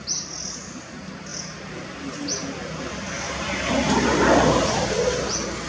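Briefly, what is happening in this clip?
Outdoor ambience.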